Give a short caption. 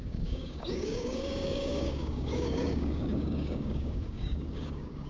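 Traxxas X-Maxx electric RC monster truck driving on grass: its motor and drivetrain whine rises and falls in pitch as it speeds up, slows and turns, with mechanical rattle from the running gear.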